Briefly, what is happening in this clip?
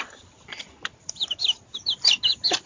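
Young chicks, about two to three weeks old, peeping.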